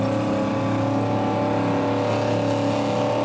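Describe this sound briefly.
Gasoline engine of a modified GMC pickup pulling a weight-transfer sled, held at high revs under heavy load.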